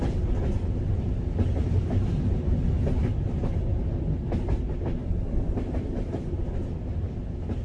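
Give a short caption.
Train running along the tracks: a steady low rumble with a rapid clickety-clack of wheels over the rails.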